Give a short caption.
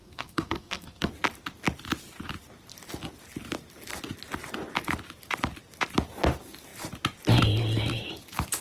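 A dachshund chewing and tearing at a plush toy: irregular crunching bites and fabric tearing.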